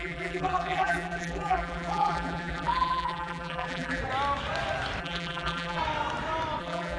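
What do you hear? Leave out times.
Several voices of coaches and spectators shouting, overlapping and indistinct, urging on wrestlers.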